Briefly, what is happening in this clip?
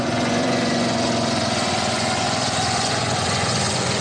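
Lifted Chevy pickup mud truck's engine at high revs as it churns through a mud pit.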